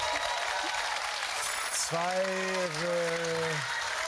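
Studio audience applauding throughout, joined about halfway in by one long, held vocal call that dips slightly in pitch before it stops near the end.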